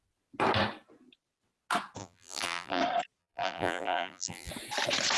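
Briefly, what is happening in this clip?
Irregular short knocks and rustles, with dead silence between them.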